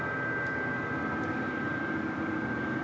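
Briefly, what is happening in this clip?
Powder-coating spray gun and its air supply running steadily: a continuous rush of air with a steady hum underneath.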